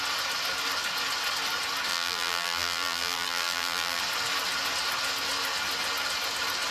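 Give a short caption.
Motor of an enMotion paper towel dispenser running continuously: a steady mechanical whir with several fixed tones and no change in speed.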